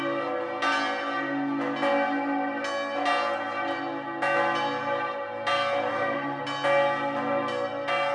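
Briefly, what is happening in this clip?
Several church bells in a bell tower ringing together in a continuous peal.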